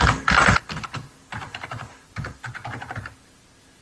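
Computer keyboard typing: a run of quick, faint keystrokes entering a ping command at a terminal, after a couple of louder short sounds at the start. The typing stops a little after three seconds in.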